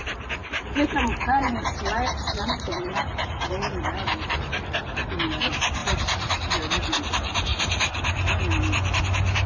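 A small dog panting quickly right at the microphone, a fast, even run of short breaths.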